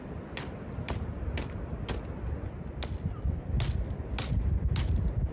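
Machete blade chopping at a thin branch held in the hand: a steady run of sharp chops, about two a second.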